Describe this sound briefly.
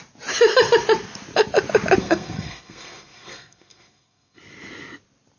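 A person laughing.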